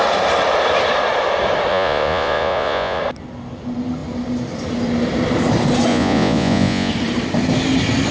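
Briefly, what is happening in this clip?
A freight train of tank wagons rolling past.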